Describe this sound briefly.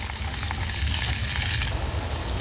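Eggs frying in hot oil in a cast-iron skillet.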